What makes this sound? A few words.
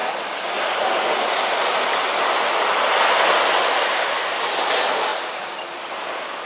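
waves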